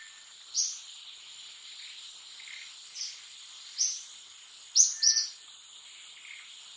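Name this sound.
birds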